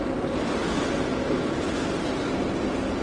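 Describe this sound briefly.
Electric train rolling through the station: a steady rumble of wheels on the track with light wheel squeal and clicks.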